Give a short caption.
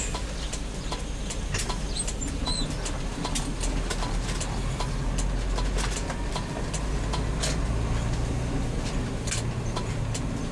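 A heavy motorhome's engine running steadily on the road.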